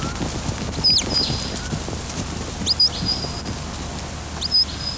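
A high, clear whistled call, a quick upward sweep ending in a short held note, repeated about every two seconds, over faint low outdoor rumble.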